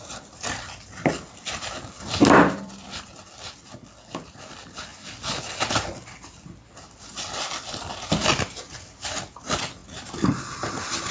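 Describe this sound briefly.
Paper towel rubbing over a small painted metal model plow, with light clicks and knocks of the parts in the hands.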